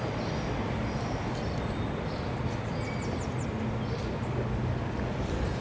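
Steady outdoor background noise with a low hum, and a short run of about four quick, high, falling chirps from a small bird about halfway through.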